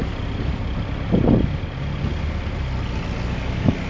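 A WWII jeep's four-cylinder engine runs steadily as the vehicle drives along, a continuous low drone. There is a short louder burst about one and a half seconds in and a sharp knock near the end.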